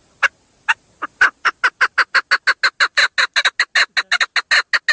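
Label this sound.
chukar partridge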